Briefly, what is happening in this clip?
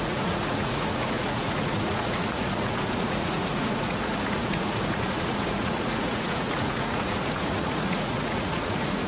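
Steady rain falling on a surface, an even hiss with scattered individual drop ticks.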